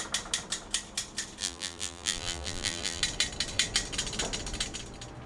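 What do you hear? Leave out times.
Kitchen handling sounds.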